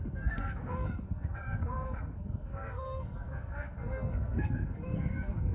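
A flock of Canada geese honking, many short calls overlapping in quick succession, over a steady low rumble.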